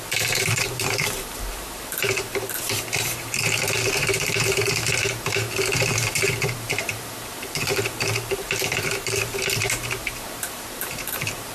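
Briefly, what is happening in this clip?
Typing on a computer keyboard.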